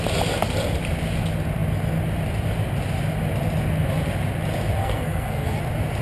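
Steady low rumble of wind and movement on a body-worn camera's microphone, with faint rustling of brush underfoot.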